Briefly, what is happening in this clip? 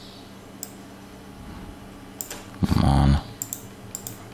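Computer mouse clicks, a handful scattered through, over a faint steady hum.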